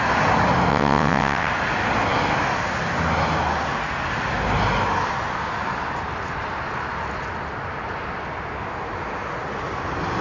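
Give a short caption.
Twin-engine jet airliner landing in storm winds and rolling out on the runway.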